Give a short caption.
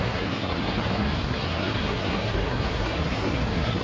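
Strong wind rushing and buffeting over the microphone: a loud, steady rumble with no engine tone or separate impacts standing out.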